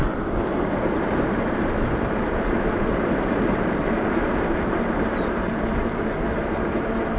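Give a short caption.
Whine of an e-bike's electric motor, rising in pitch as the bike picks up speed, holding steady.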